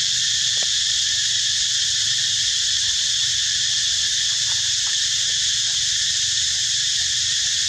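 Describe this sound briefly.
Steady, unbroken insect chorus, a high-pitched shrill drone that holds an even level throughout, with a faint low rumble underneath.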